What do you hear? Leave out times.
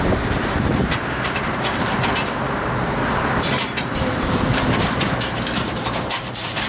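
CAT 314D LCR excavator's diesel engine running under load with a steady low hum while its hydraulic demolition shear crushes concrete and rebar, giving irregular cracks, crunches and metal clanks throughout.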